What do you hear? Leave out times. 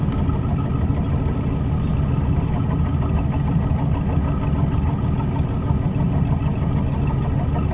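Silverton motor yacht's engine running steadily at low speed, heard through the hull, with water washing along the side of the boat.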